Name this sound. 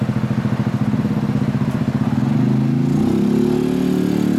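motorcycle engine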